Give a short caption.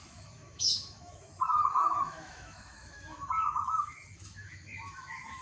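Zebra dove (perkutut) cooing.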